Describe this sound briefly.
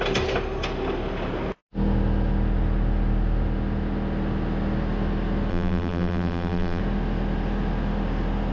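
A vehicle engine running steadily at idle.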